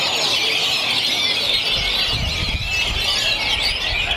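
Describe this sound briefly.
Many caged oriental magpie-robins singing at once in a dense, continuous chorus of fast, overlapping whistles and chatter.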